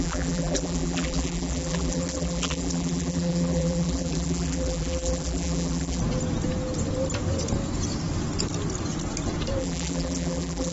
Maintenon, France - Barbecue
Doing a barbecue in the garden. The charcoal becomes red.
25 July 2016